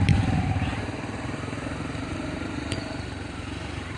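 Small motorcycle engine running steadily as the bike rides across the field, fading after about a second as it moves away. A sharp click about a third of a second in.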